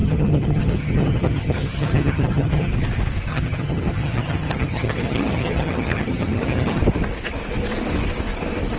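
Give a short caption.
Wind buffeting the microphone: a dense, rushing rumble that swells and dips unevenly.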